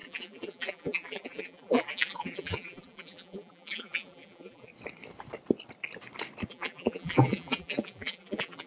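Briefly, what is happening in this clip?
Close-miked chewing of raw tuna sashimi.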